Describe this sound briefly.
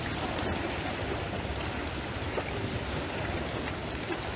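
Steady wash of small waves on a pebble shore, with wind buffeting the microphone.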